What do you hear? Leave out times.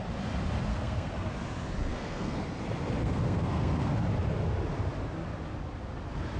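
Sea waves washing onto a pebbly shore, with wind buffeting the microphone.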